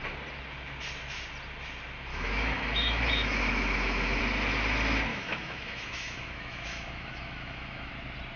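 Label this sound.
truck engine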